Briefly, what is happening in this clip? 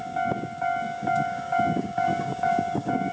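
A level crossing's warning bell ringing on and on in an even, pulsing beat, over the rumble and clicking of a Wakayama Electric Railway 2270-series electric train rolling in on the rails.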